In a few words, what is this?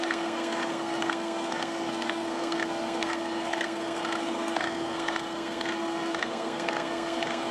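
air pump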